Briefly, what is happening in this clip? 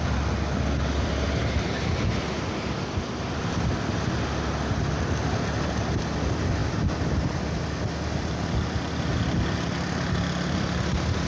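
Steady engine running and road and wind noise from a moving road vehicle, heard from on board, with the rush of air fluctuating over the microphone.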